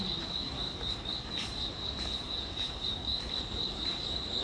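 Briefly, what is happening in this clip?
Insects chirping in a steady, high, pulsing trill, over a low background hum, with a couple of light clicks.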